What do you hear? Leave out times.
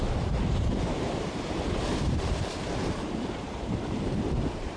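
Heavy sea swell breaking and washing white over shoreline rocks, with strong wind buffeting the microphone; the rumble swells and eases with the waves.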